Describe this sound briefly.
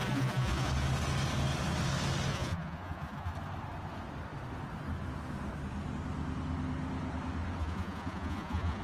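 A Western Star prime mover's diesel engine runs loudly and steadily as the truck pulls through a roundabout close by with its trailer.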